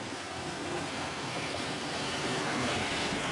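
Steady rush of pool water churned by underwater bubbling jets, with water pouring from clay-jar spouts into the pool.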